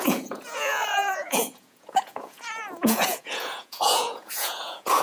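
A man straining at a push-up: whiny, drawn-out groans that slide down in pitch, broken by sharp grunts and breathy, effortful exhales.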